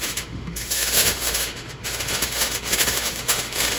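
Aluminium foil crinkling and crackling irregularly as it is folded over by hand into a packet.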